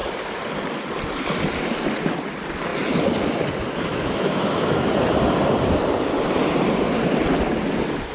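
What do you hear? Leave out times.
Small sea waves washing and breaking on the shore.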